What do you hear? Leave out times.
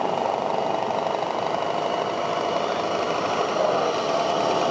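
Engine sound from radio-controlled model trucks' sound modules, a steady diesel-like running hum.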